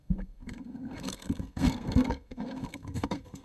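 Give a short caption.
Clear plastic packaging tube of a wire scalp massager handled and opened right at the microphone.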